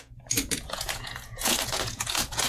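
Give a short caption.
Cardboard trading-card boxes being cut and torn open and handled, with foil card packs crinkling as they are pulled out: a run of irregular tearing, scraping and rustling noises.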